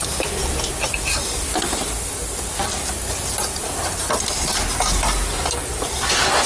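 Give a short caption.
Scattered clicks, taps and light knocks of hand work in a car's engine bay: gloved hands and a hand tool handling plastic connectors and parts on top of the engine.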